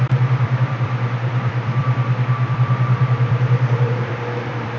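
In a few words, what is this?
motor hum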